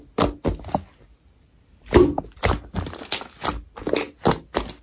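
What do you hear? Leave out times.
Thick white fluffy slime being pressed and squeezed by hand, giving an irregular run of sticky pops, clicks and squelches, with a few brief pauses.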